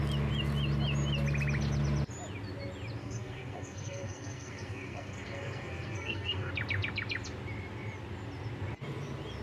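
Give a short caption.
Small birds chirping in short repeated calls and trills over faint background noise.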